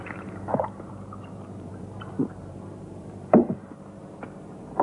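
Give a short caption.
Someone slurping rice porridge from a bowl: about four short slurps, over a steady low hum.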